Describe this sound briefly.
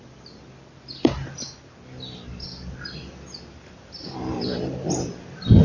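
Small birds chirping, many short high chirps in quick succession.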